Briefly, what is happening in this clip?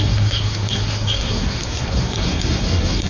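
Wood fire of stacked branches burning, with scattered sharp crackles and pops.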